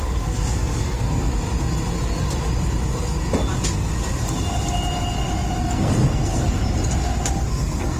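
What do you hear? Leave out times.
Dubai Metro train running along an elevated track, heard from inside the car.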